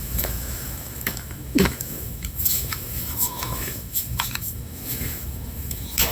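Butane jet torch lighter's trigger clicking several times as it is worked to light, a handful of sharp separate clicks with the loudest near the end.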